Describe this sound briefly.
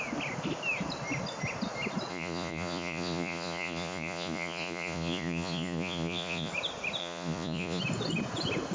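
Gusty wind buffeting the microphone.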